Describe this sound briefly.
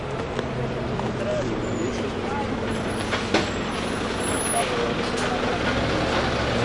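A motor vehicle passing.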